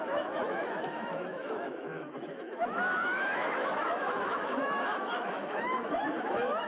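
Audience laughter: many people laughing at once, swelling sharply about two and a half seconds in.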